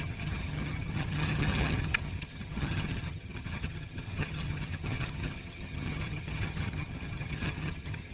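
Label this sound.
wind and waves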